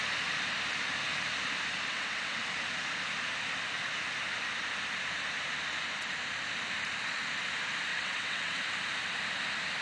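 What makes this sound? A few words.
surf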